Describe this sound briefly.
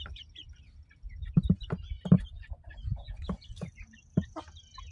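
Lavender Orpington pullets pecking at feed in a dish, a run of quick sharp taps, with soft clucking.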